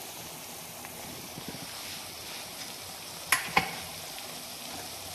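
Grated ginger and garlic sizzling steadily in hot mustard oil in a kadhai, cooking off their raw smell. Two sharp knocks close together come about three and a half seconds in.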